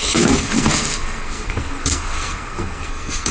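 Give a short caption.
Yorkshire terrier puppy scrabbling and rubbing itself on a bath towel: irregular rustling and scattered small clicks.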